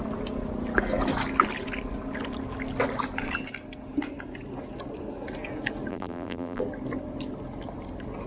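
Water splashing and lapping around a small wooden canoe as a paddle is worked, with a few light knocks. About three and a half seconds in it drops to a softer, steady water sound with small clicks.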